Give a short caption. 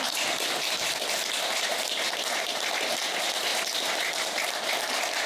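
Guests applauding: a few first claps.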